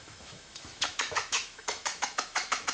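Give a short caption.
Six-week-old working cocker spaniel puppies whimpering and yipping as they play.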